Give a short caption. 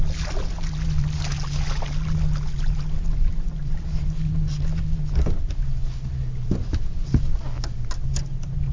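A steady low hum throughout, with scattered clicks and splashes as a small striped bass is played on a rod and reel and landed.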